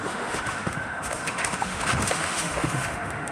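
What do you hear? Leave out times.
Speckled trout being reeled in on a spinning rod from an aluminium jon boat: scattered small clicks of the reel being cranked over wind and water lapping at the hull, with a faint steady high whine throughout.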